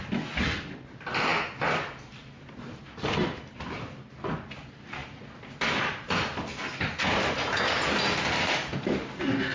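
Drywall and old plaster being pried and broken off wooden studs and lath: irregular cracking, scraping and crumbling, with bits falling. The noise comes in separate bursts at first and runs denser and louder over the last few seconds.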